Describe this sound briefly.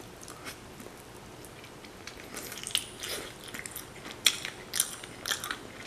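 A person chewing and biting into fried chicken close to the microphone, with irregular sharp crunches.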